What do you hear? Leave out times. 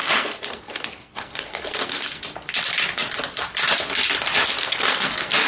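Clear plastic packaging bag crinkling and rustling as it is handled and opened by hand, a dense crackle of small clicks that continues, swelling and easing, throughout.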